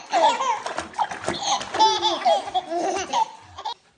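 Babies laughing in repeated high-pitched bursts, breaking off shortly before the end.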